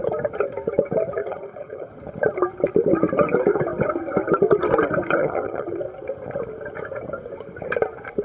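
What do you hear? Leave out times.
Scuba diver breathing through a regulator underwater.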